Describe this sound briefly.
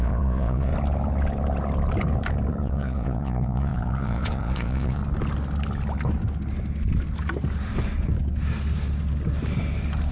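Sea water slapping and lapping against the tubes of a small inflatable boat, an Excel Vanguard 365, as it drifts, with scattered small knocks and a steady low drone underneath.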